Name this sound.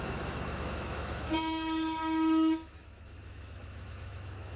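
diesel locomotive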